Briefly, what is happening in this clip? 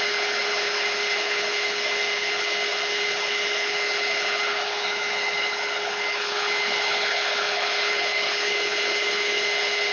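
Handheld craft heat tool (embossing heat gun) running steadily to dry wet marker ink on a canvas: a continuous blowing hiss with a steady high whine.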